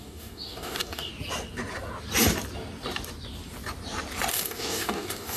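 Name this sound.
dogs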